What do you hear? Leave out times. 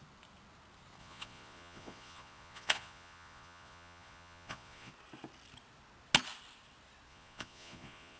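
Stunt scooter riding on a concrete skatepark.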